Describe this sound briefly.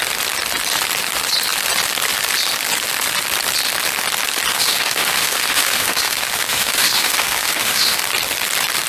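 Steady spring rain pattering on trees and a wet boardwalk, a dense hiss of fine drops.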